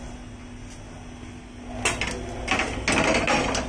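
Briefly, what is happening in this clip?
A serving spoon knocking and scraping against a pot and a plate while rice is dished out.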